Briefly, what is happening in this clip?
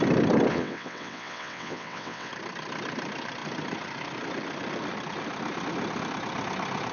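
Vintage Massey Ferguson tractor's engine running as it pulls a mounted plough through stubble.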